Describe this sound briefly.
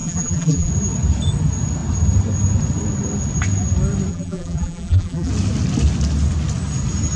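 Steady low outdoor rumble.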